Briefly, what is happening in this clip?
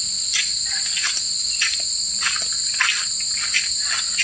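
Steady, high-pitched chorus of insects such as crickets, with scattered faint short ticks through it.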